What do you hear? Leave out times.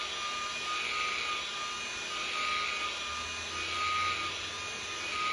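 DeWalt rotary polisher set to about 1800 RPM, buffing polish into a painted panel's clear coat. A steady motor whine runs throughout.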